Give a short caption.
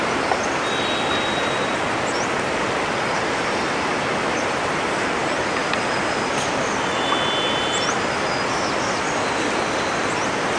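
Outdoor ambience.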